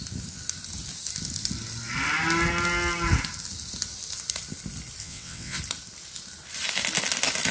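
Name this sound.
cow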